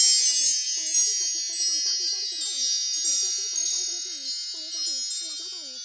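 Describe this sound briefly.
Wind chimes tinkling continuously in a looped track.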